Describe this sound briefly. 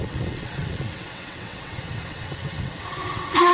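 Narrow-gauge steam train running with a steady low rumble.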